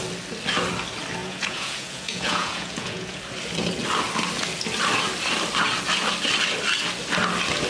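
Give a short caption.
Pieces of catla fish head frying in hot oil in a pan, with a steady sizzle that rises and falls and occasional clicks and knocks.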